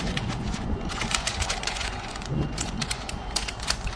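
Parchment paper crinkling and rustling under nitrile-gloved hands, a run of irregular soft clicks and crackles as the paper is handled and folded around the food.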